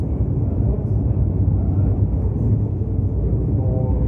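Funicular car running uphill on its rails: a steady low rumble of the car's wheels and running gear, heard from aboard. A short faint whine rises over it about four seconds in.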